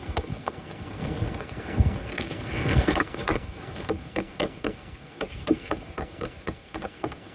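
Steel trap chain and tie wire jingling and clinking against a log as the wire is twisted tight to fasten the chain to a drag stick. About three seconds in, a run of sharp metallic clicks sets in, three or four a second.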